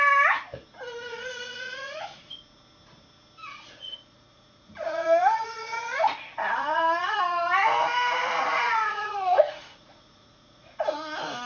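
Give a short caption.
Bull terrier whining and whimpering.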